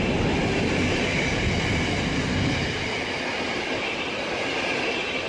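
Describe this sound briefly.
Container freight train passing close by.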